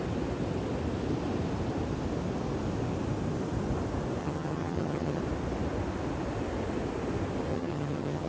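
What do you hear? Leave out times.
Rough surf breaking on the beach in a steady, even rush of noise, mixed with wind buffeting the microphone.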